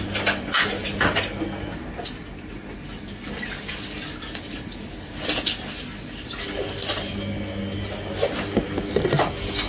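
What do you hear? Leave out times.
Kitchen clatter of containers and utensils being handled, knocked and set down, with separate sharp knocks scattered throughout.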